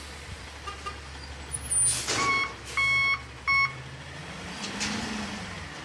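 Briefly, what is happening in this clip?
Natural-gas Peterbilt 320 front-loader garbage truck running.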